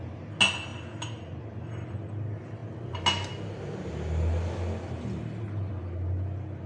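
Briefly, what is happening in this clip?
Ceramic mugs clinking against the table and the saucepan.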